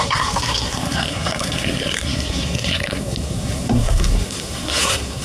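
Liquid poured from an insulated carafe into a small cup, splashing and trickling, the pitch of the fill changing as it runs. A single loud thump about three and a half seconds in.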